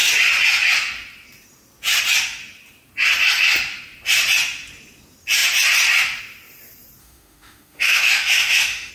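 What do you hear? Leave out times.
Magpie giving its harsh rattling alarm chatter.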